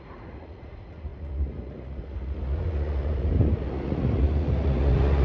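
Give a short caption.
Antonov An-124-100's four Ivchenko-Progress D-18T turbofan engines just after touchdown as the freighter rolls out along the runway.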